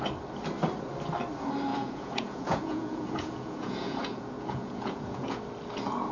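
A person eating: chewing with irregular sharp mouth clicks and smacks.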